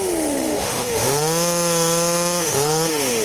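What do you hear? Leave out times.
Two-stroke petrol chainsaw cutting longan wood: the engine revs up to full throttle in about five bursts as the chain bites, and drops back to idle between cuts.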